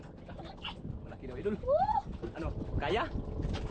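Voices in short exclamations, with one rising call about two seconds in, over a low rumbling background noise.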